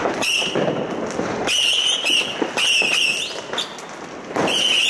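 Fireworks on the pavement: a firework giving several high, shrill whistles of about half a second to a second each, with crackles and pops between them.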